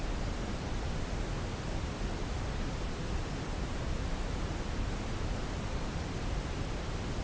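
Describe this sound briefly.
Brown noise: a steady, even rushing hiss, deep and heavy in the bass and falling away toward the treble, with no change throughout.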